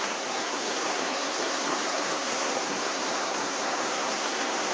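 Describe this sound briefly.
River water rushing and splashing around a sit-on-top kayak running through riffles and small rapids, heard close up from a camera mounted on the kayak; a loud, steady rush with no letup.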